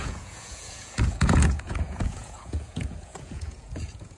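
Mountain bike hitting the ground off a dirt jump: a thud at the start, heavy impacts about a second in, then a run of smaller knocks and rattles that die away.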